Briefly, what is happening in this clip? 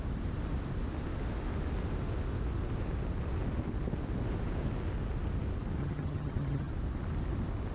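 Steady wind buffeting the microphone over the rush of choppy open-sea water, a low rumbling roar with no breaks.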